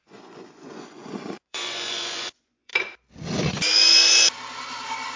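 A rapid series of short woodworking sounds: a pine board being handled, then power-tool running. The loudest is a miter saw's motor spinning up about four seconds in, rising in pitch, then cutting off suddenly into a lower steady hum.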